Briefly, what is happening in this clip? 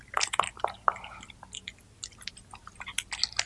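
Two cats eating raw minced meat from a wooden board, close-miked.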